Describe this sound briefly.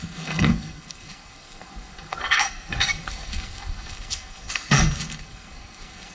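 A maple log being levered up a plank ramp into a pickup bed with a steel cant hook.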